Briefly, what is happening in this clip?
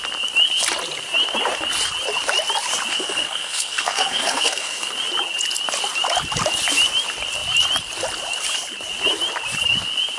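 A dense chorus of small frogs calling in a high, continuous mass of short peeps.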